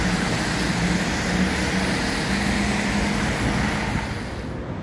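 City street traffic: cars driving past, a steady rush of tyre and road noise with a low wavering hum. The rush thins out sharply near the end.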